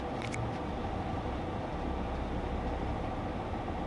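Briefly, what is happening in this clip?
Interior ride noise of a 1992 Neoplan AN340/3 coach: the Detroit Diesel Series 60 engine and Allison automatic transmission droning under road and tyre noise, with a faint whine that slowly falls in pitch.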